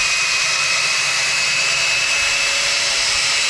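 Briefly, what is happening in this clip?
Electric drill with a mixing paddle churning a bucket of thick gypsum skim-coat compound, its motor whining steadily.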